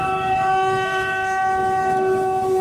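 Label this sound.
train horn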